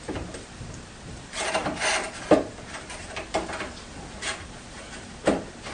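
Saw set pliers worked tooth by tooth along a one-man crosscut saw blade. A short metal click comes about once a second as each squeeze drives the ram and bends a tooth over the anvil, with a scrape near one and a half seconds in as the pliers are moved along the steel plate.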